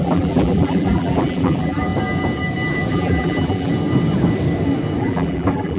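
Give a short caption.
Open passenger carriage of a park railway train running along the track: a steady rumble of the wheels with a rapid clatter of clicks.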